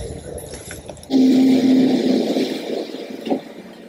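Honeybees buzzing around an open hive: a faint hum that swells about a second in, holds a steady low note and fades away, with a soft knock near the end.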